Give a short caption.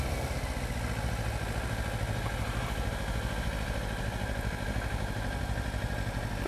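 2024 Kawasaki Ninja 500's parallel-twin engine running steadily at low road speed.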